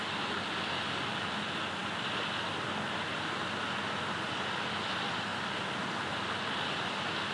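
Steady ambient background noise, an even hum with no distinct events.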